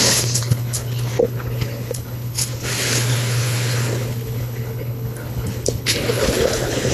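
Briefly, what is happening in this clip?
Water from a garden hose spraying hard onto an orchid's leaves and pseudobulbs, a steady hissing splash, to wash scale insects off the plant without insecticide.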